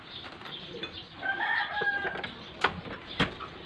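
A bird call, one pitched cry about a second long starting about one and a half seconds in. Near the end come two sharp metal clicks from hand tools and loose screws.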